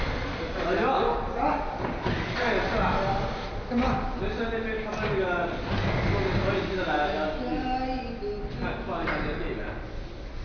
Huangpu District, Shanghai - Erection of walls
Construction workers are arranged exhibition, the third floor, The museum exhibition is arranged, Binaural recording, Zoom H6+ Soundman OKM II (Power Station of Art 20131129-1)
Huangpu, Shanghai, China, 29 November